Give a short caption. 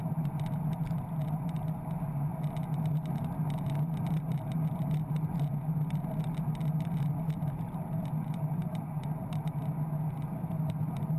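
Steady rumble of road and wind noise picked up by a camera mounted on a moving bicycle's handlebars, with frequent small clicks and rattles, as the bike rides alongside slow-moving car traffic.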